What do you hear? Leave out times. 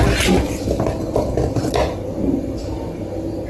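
A spoon knocking and scraping in a bowl as diced apple and pear are scooped into a plastic steamer basket, in a handful of scattered clinks.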